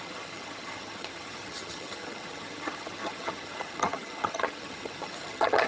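Scattered light clicks and plastic knocks as a hand tool works the fastener of a Jonsered chainsaw's plastic top cover and the cover is handled and lifted off. The clicks start about halfway through, with a louder cluster of knocks near the end.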